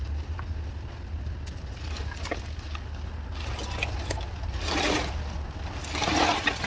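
Old roofing debris rustling and clattering as it is prodded and shifted with a stick, with scattered light clicks and two louder scraping rustles, about four and a half seconds in and again a second or so later.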